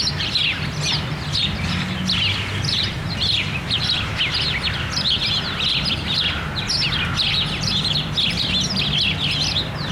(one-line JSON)
{"title": "Russia, Severodvinsk - Sparrows in the city", "date": "2012-03-18 12:33:00", "description": "Sparrows in the city, spring.\nВоробьи в городе весной.", "latitude": "64.54", "longitude": "39.78", "altitude": "7", "timezone": "Europe/Moscow"}